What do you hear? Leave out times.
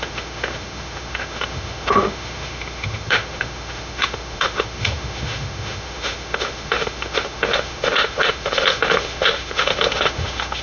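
Plastic fog-light housing and lens being handled and fitted together by hand, with scattered sharp clicks, taps and short scrapes.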